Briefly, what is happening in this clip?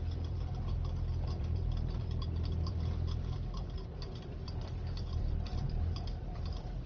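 Squid-fishing boat's engine running steadily, a loud low drone, with irregular rattling and clicking from gear on deck.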